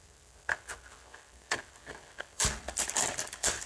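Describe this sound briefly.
Thin clear plastic bag crinkling as a calculator is slid out of it.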